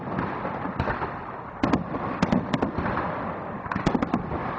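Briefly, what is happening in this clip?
Aerial fireworks display.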